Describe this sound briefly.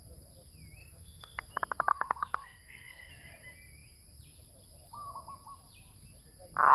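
Zebra dove cooing.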